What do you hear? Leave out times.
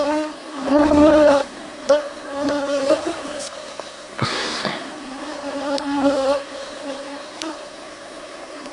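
A flying insect buzzing steadily, its pitch wavering slightly.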